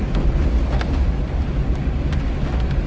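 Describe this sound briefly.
Car driving on a wet road, heard from inside the cabin: a steady low rumble of engine and tyres with a hiss of wet tarmac, with a few faint ticks.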